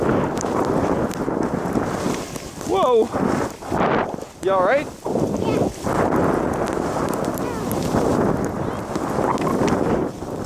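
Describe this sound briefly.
Skis sliding and scraping over snow on a downhill run, a continuous rough hiss mixed with wind on the microphone and scattered sharp clicks.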